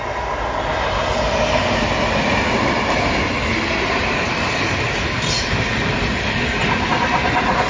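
Aurizon freight train passing close by at speed, led by locomotives GWA006 and FQ03: a loud, steady rumble of the locomotives and then the wagons' wheels on the rails, swelling in the first second as the train arrives, with a few sharp clacks.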